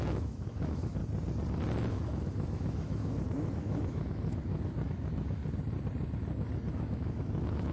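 Motorcycle engines running, mixed with wind buffeting the microphone into a loud, continuous low rumble, with two brief swells about half a second and one and a half seconds in.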